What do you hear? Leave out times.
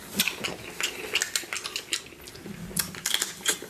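Close-miked mouth sounds of eating crab legs: sucking and slurping meat out of the shells, with many sharp, irregular clicks and smacks.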